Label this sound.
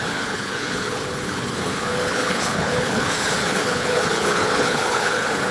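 SUV engine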